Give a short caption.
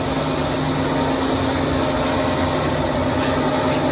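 Steady machinery hum with several constant tones over a rushing noise, like a machine running continuously in a machine shop. The pitch shifts slightly a few times.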